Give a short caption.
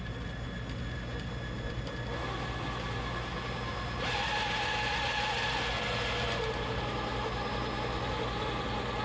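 Small electric motor and drivetrain of a Traxxas TRX4 RC rock crawler whirring in short bursts.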